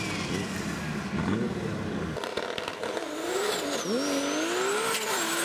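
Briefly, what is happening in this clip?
Car engines revving and accelerating hard, the engine note climbing and dropping several times.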